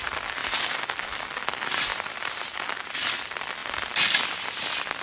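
Hand scythe swishing through long wet grass, one stroke about every second, the strongest about four seconds in, over a steady patter of rain.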